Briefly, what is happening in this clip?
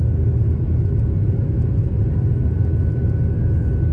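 Boeing 737-800 cabin noise at a window seat beside the CFM56-7B engine as the jet climbs out after takeoff: a loud, steady low rumble with a faint steady whine above it.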